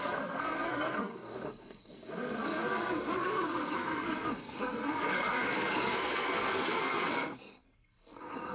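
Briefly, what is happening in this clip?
Brushed 540 electric motor and geared drivetrain of an SCX10 II RC rock crawler whining under throttle as it climbs over rocks, the pitch wavering with the load.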